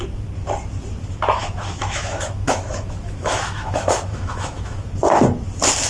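Paper and cardboard packaging being handled: a paper instruction booklet handled and small cardboard boxes set down and shifted on a table, giving scattered light rustles and taps. A louder, hissing rustle comes near the end.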